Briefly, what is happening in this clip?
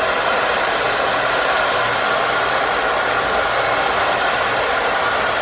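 Handheld hair dryer blowing steadily on a customer's hair, a constant rush of air with a thin steady whine running through it.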